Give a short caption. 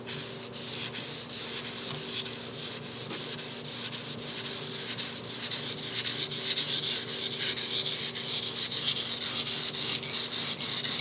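Knife blade being pushed back and forth on a coarse 320-grit Nubatama Bamboo waterstone, a rapid run of gritty scraping strokes.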